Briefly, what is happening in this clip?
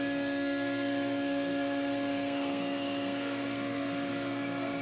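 3-axis CNC router spindle running at a steady pitch while machining a thermoformed plastic louver part: a constant hum with a hiss above it.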